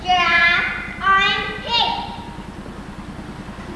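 A young child's high-pitched voice making three short calls in the first two seconds, over a steady low hum.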